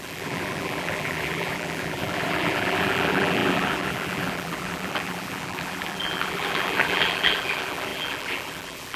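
A motor vehicle passing: engine and road noise swell over a few seconds and then fade away, with a few faint squeaks as it dies down.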